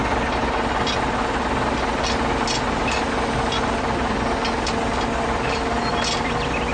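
Tractor engine idling steadily, with scattered light clicks and knocks over it.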